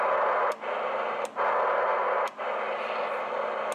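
Sears Roadtalker 40 CB radio's speaker giving loud receiver hiss with a faint steady 1 kHz test tone buried in it: a weak signal near the limit of the receiver's sensitivity, still heard through the noise. The hiss cuts out briefly four times, each time with a click.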